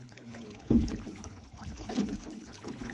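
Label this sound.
singing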